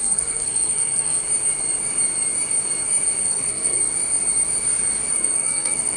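A steady high-pitched whine made of several constant tones, over an even background hiss.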